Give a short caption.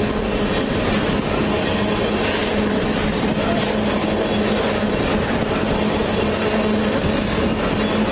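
Freight train of crude-oil tank cars rolling past close by: steel wheels on the rails making a steady rumble with a steady droning tone, unchanging throughout.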